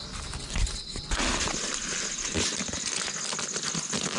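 A single sharp knock about a second in, then steady rustling and crinkling of a fabric backpack and cloth being handled and packed over dry grass.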